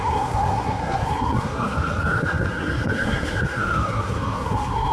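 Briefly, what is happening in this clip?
Emergency vehicle siren in a slow wail.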